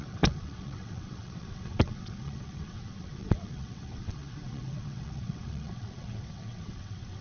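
A low, steady rumble with three sharp clicks about a second and a half apart in the first half.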